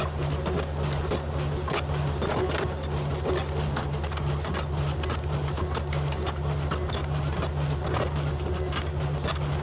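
Yanmar mini excavator's diesel engine running steadily as it digs. Frequent sharp clicks and knocks come from the bucket working through rocky dirt.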